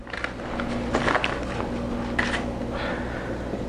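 Plastic vacuum-sealer bag crinkling and rustling as it is worked into the sealer's slot, with a few sharper crackles, over a steady low hum.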